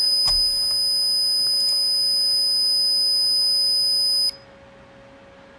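Passive buzzer on an Arduino breadboard sounding a steady, high-pitched 5,000 Hz tone, driven by the Arduino's tone() function, then cutting off suddenly about four and a half seconds in.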